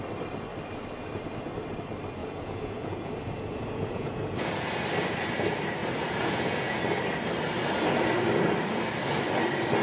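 Model trains running along the layout's track: a steady rolling rumble of wheels and motors that grows louder about four and a half seconds in.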